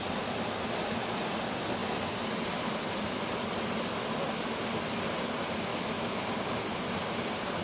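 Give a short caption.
Small mountain waterfall pouring into a shallow rocky pool: a steady, unbroken rush and splash of falling water.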